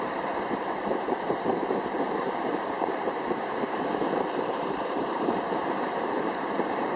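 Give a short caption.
Small motorboat under way on a calm river: a steady engine drone mixed with the rush of water along the hull.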